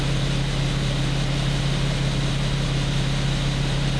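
Stock exhaust of a 2015 Infiniti Q70 with the 3.7-litre V6, idling: a steady, pretty quiet low hum.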